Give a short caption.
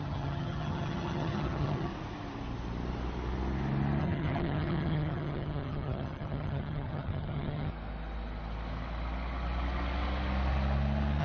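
Diesel semi-truck engines pulling tractor-trailers slowly past at close range, each climbing in pitch and dropping back as the trucks accelerate and shift through low gears, several times over.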